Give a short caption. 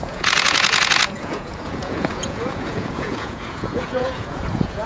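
Background voices of people talking outdoors.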